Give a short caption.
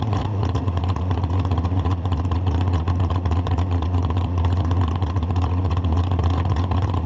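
Pro stock pulling tractor's diesel engine idling steadily, close up behind its twin exhaust stacks, with a deep even note that holds unchanged.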